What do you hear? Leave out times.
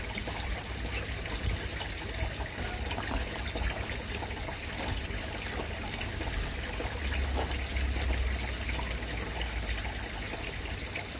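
Koi pond water trickling steadily, over a low rumble.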